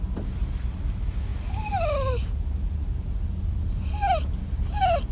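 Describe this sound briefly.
Small dog whining anxiously, four high cries that each slide down in pitch.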